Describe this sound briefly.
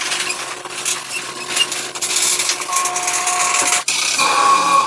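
An electric garage door opener runs as the roll-up door rises.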